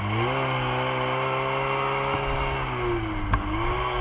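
Snowmobile engine running steadily at low revs, its note stepping up slightly just after the start and dipping about three seconds in, with a faint single click near the end.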